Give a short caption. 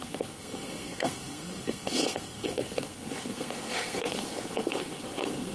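Small plastic toy figure and accessories handled and set down on a crinkly plastic packet: scattered clicks, taps and crinkles.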